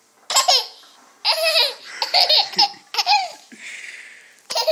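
Toddler laughing in about five short bursts of high-pitched giggles with short pauses between them.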